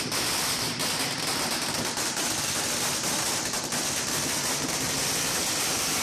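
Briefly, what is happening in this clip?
Firecrackers going off in a loud, rapid, unbroken crackle of bangs.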